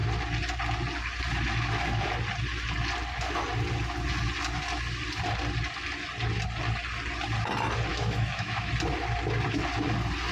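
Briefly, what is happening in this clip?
Pasta with cherry tomatoes and spinach sizzling in a hot frying pan.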